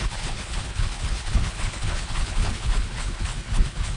Sound effects > Other
Rolling In Grass Loop
A loopable audio that sounds like something rolling across a lawn or soft surface. Made by rubbing a towel against my shirt Recorded with MAONO AU-A04TC USB Microphone
reel, roll, rolling, rotate, sand, scroll, scurry, spin, turn, wheel